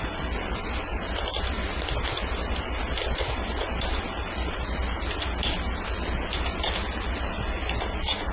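Computer keyboard keys pressed one at a time, scattered single clicks about one or two a second starting about one and a half seconds in, over a steady low hum.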